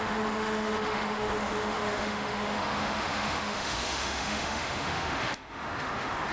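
Street traffic noise: a steady wash of passing cars, with an engine hum that fades out by about four seconds in. The sound cuts out for a moment about two-thirds of the way through.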